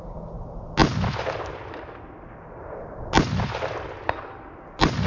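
Three single rifle shots from a budget AR-15, about two seconds apart, each echoing off the hills. Nearly a second after the second shot comes the faint ping of the bullet striking the steel target at 250 yards.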